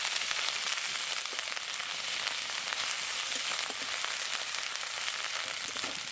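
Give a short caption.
Ginger-garlic paste frying with onion paste in hot sunflower oil in a metal kadai, stirred with a spatula.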